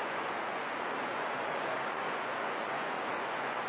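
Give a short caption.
CB radio receiver hiss from band static while monitoring channel 28 for long-distance skip.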